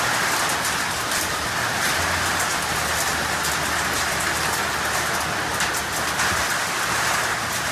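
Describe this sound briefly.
Rain pouring down on leafy trees in a summer storm.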